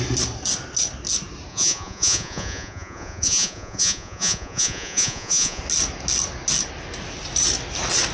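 Ratchet wrench clicking in a steady run of about three clicks a second, with a couple of brief pauses, as a bolt on the engine's cam cover is turned.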